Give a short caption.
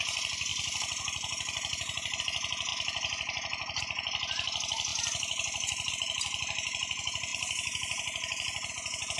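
A motor running steadily with a rapid, even pulsing beat.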